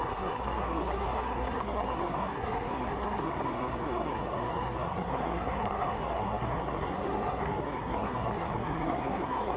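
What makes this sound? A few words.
paramotor engine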